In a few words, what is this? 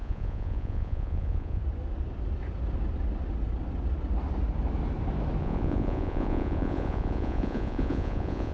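train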